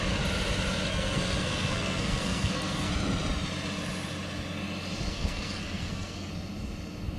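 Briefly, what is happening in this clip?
Claas Arion 610 tractor with a mounted plough running, getting louder as it comes near.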